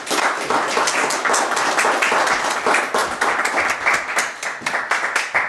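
Audience applauding with fast, dense hand clapping that starts at once and stops abruptly near the end.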